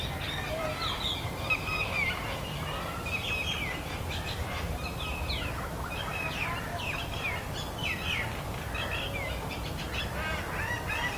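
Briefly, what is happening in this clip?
Many small birds chirping and twittering in a steady background chorus over a low rumble.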